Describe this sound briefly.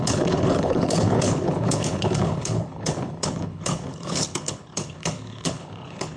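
Beyblade Burst spinning tops clashing in a plastic Beystadium, each hit a sharp plastic click.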